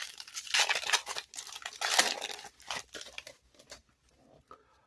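Foil wrapper of a Panini Donruss football card pack crinkling as it is torn and peeled open by hand, a dense crackle that thins out over the second half to a few faint rustles.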